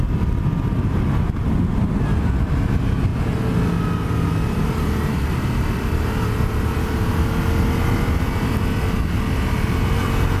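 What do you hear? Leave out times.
Yamaha FZ-07's parallel-twin engine running hard under load, its revs rising and falling through the bends, over a heavy rush of wind noise on the microphone.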